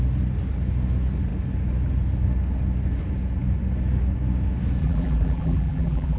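A sailboat's inboard engine running steadily as the boat motors out, a low even hum under a hiss of wind and water.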